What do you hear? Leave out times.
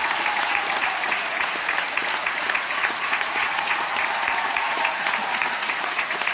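Concert hall audience applauding steadily, a dense patter of many hands clapping, with a few voices calling out under it.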